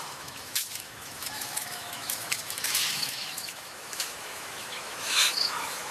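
Leaves rustling and crackling as a bunch of fresh herbs is picked over by hand, with scattered sharp clicks and snaps.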